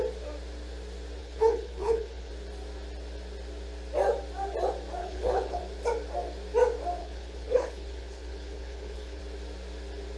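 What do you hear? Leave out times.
Dog barking in bursts.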